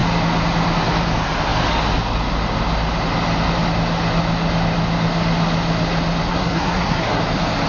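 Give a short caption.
Steady road traffic noise, with vehicles passing close by, over a constant low engine drone.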